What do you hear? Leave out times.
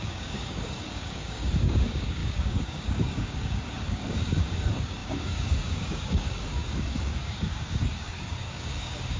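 Heritage steam train carriage rolling over points and rail joints: irregular knocks and thumps from the wheels under a steady rumble and hiss.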